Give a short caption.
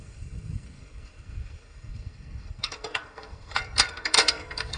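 A vehicle running, with wind and rumble, in several stretches that change suddenly at cuts.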